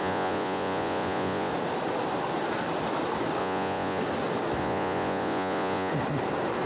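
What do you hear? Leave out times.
Steady rush of a fast-flowing river.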